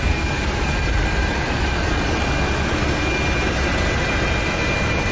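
Steady low rumble with a light hiss and a faint high steady whine; no distinct events.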